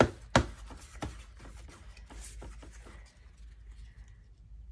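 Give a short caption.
Hands handling craft supplies on a tabletop.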